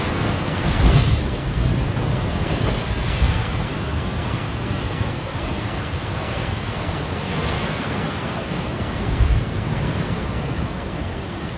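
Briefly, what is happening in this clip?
Sea waves surging and washing against a rocky shore, rising and falling, with a few low thumps as surges strike a hollow in the rock. Wind rumbles on the microphone.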